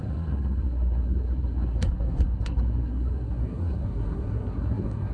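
Steady low rumble of a car's tyres and engine heard from inside the cabin while driving at road speed, with a few light clicks about two to two and a half seconds in.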